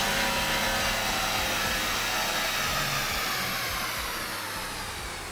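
MK6 Jetta TDI's turbodiesel and the chassis dyno rollers spinning down after a full-throttle pull: a loud whooshing whine whose pitch falls steadily and which fades from about two seconds in.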